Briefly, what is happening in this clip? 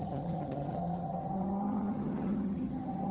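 Honda CB650R's inline-four engine running under way on the road, its revs climbing, breaking off briefly for gear changes, easing and climbing again, with wind rush over the camera.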